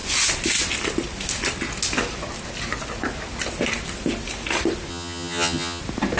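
Basset hound taking food from a hand and eating it: two short, loud rushes of noise about half a second in, then a scattered run of small clicks and smacks of chewing and licking.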